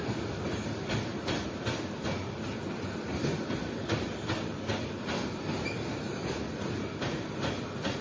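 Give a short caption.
Freight train of hopper wagons rolling past close by: a steady rumble of wheels on rail with many sharp clicks as the wheels cross the rail joints.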